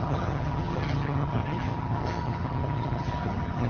bookstore, Breite Str., Köln, Deutschland - advertising, rotating
sound of a rotating advertising, entrance of a bookstore, Köln
(Sony PCM D50, Primo EM172)